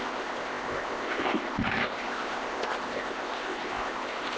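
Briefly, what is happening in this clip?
Fast-flowing river water rushing steadily.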